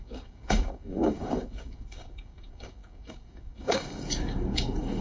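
A few sharp crunches and clicks from biting and chewing slices of candy apple, the loudest about three and a half seconds in.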